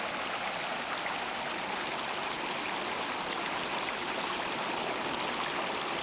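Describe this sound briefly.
Water cascading and splashing over rocks in a small waterfall, heard close up: a steady, unbroken rush.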